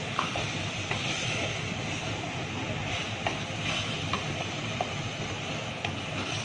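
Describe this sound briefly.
Minced mutton frying in oil in a clay handi, sizzling steadily as a wooden spoon stirs and turns it, being sautéed with its spices. Now and then the spoon gives a light, sharp knock or scrape against the pot.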